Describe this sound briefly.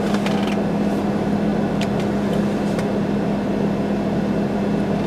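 A vehicle engine idling with a steady low hum and even background noise, with a few faint clicks.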